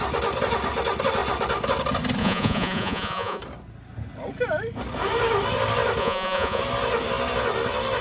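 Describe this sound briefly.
1952 Chevy dump truck's straight-six engine cranking over on the starter without catching after sitting about 43 years.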